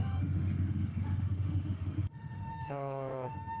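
Jeepney engine rumbling steadily, heard from inside the passenger cabin. About two seconds in, the rumble drops sharply and a steady high, single-pitched tone like a horn is held to the end.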